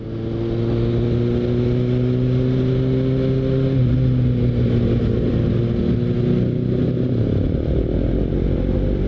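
Motorcycle engine, a Kawasaki ZX-6R inline-four, pulling with its note slowly rising, then a gear change about three and a half seconds in. Near the end the note gives way to a low rumble of road and wind noise.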